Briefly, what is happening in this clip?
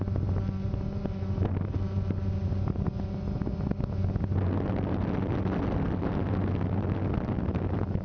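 DJI Phantom quadcopter's motors and propellers humming steadily as it hovers, picked up by its own onboard camera.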